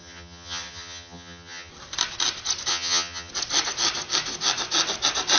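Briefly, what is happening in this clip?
Small hand saw cutting through a block of foam: runs of quick back-and-forth rasping strokes, broken by several short pauses.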